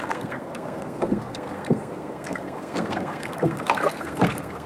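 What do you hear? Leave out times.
Water slapping and splashing against the bow hull of a Duffy electric boat under way, in irregular slaps over a steady wash.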